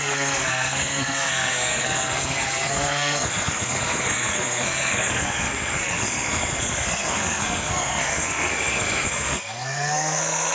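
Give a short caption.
Homemade circular saw, a 775 DC motor spinning a 110 mm blade, cutting through plywood: a steady rasping cut over the motor's whine.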